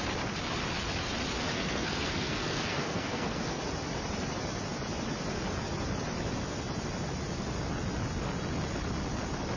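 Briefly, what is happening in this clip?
Steady, loud rushing noise of an aircraft in flight, engine and wind heard from on board.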